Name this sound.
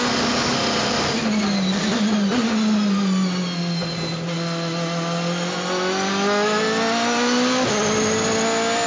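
race car engine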